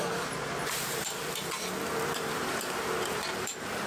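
Metal spatula and tongs tapping and scraping on a flat-top steel griddle as an egg crepe is turned and folded: about ten sharp, irregular clicks over the steady hiss of frying.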